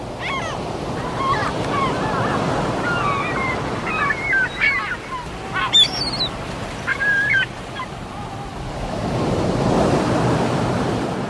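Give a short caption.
Sea surf.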